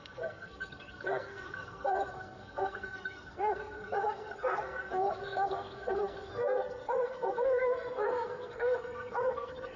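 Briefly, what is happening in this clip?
A pack of dogs barking and yelping without pause, many voices overlapping in a constant chorus.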